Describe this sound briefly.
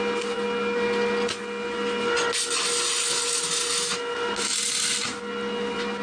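Steel parts clinking, knocking and scraping as an angle grinder is fitted and clamped into a welded steel bracket.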